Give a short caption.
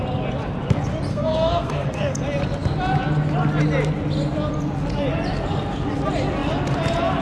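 Footballers' voices calling and shouting to each other during play, with the thuds of the ball being kicked and bouncing on a hard court.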